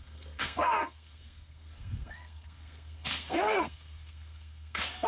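Beagles baying while chasing a rabbit on its scent: three short, arching bays, a couple of seconds apart.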